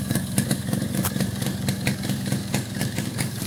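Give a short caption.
Yamaha RX 100's two-stroke single-cylinder engine running with a rapid, even beat on its first start after restoration.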